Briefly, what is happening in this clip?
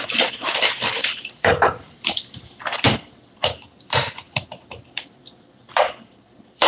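Irregular knocks, clicks and clatter of kitchen things being handled, like dishes and utensils set down and moved about.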